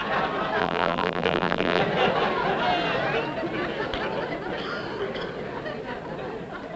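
Studio audience laughing, many voices at once. The laughter is loudest at the start and slowly dies down.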